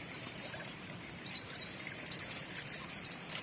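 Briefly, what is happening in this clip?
Insects chirping in a high, thin trill that comes and goes, with a few faint clicks.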